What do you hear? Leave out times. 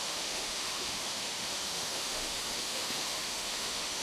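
Tall, thin waterfall spilling down a mossy rock face, a steady hiss of falling water that holds even throughout.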